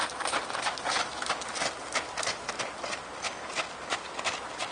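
Hoofbeats of a horse trotting and cantering on the lunge over a packed dirt and sand arena: a quick, uneven run of short clicks and thuds, several a second.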